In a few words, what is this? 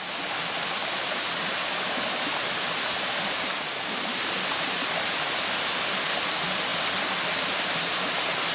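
waterfall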